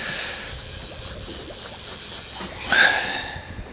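Steady rushing hiss of wind and water around an open fishing boat, with a brief breathy sound about three seconds in.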